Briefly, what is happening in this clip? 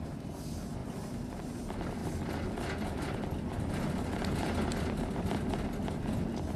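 Vehicle driving on a paved road, heard from inside the cab: steady engine and tyre noise with scattered rattles and clicks.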